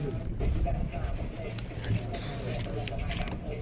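Indistinct voices in the background, with rustling and handling knocks close to the microphone as vegetables are packed into a bag.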